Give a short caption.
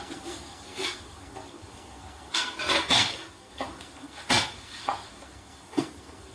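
Plastic and sheet-metal parts of an HP LaserJet laser printer knocking and clicking as it is taken apart with a screwdriver.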